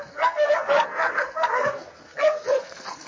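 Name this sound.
dog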